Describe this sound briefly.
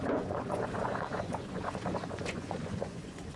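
Cooking-work sounds.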